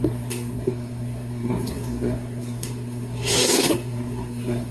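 Close-miked eating: a few soft mouth clicks while chewing beef, and a short, louder rasping rush about three and a half seconds in, over a steady low hum.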